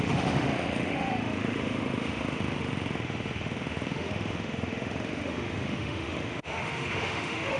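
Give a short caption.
Busy city-street ambience.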